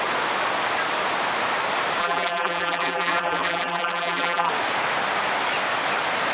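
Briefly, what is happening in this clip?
The Rhine Falls, a large river waterfall, rushing and crashing: a loud, steady wash of white-water noise with no let-up.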